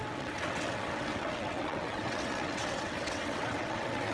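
Rubber crepe rolling machine running, its rollers crushing and pressing natural rubber: a steady mechanical noise with a handful of sharp cracks at uneven intervals.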